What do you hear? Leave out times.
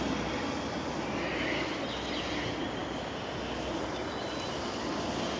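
Wind rushing over the microphone, with the faint thin whine of a micro electric RC plane's motor and propeller high overhead.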